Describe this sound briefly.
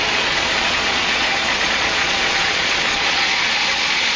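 Band sawmill blade running steadily through a large hardwood log on a rail log carriage, a continuous even cutting noise with the saw's machinery running underneath.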